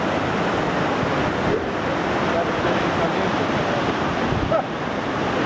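Water of the Marmore waterfall rushing steadily below the falls: a loud, even, unbroken hiss of falling and churning water.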